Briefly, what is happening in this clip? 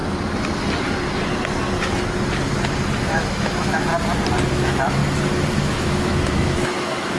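Road traffic.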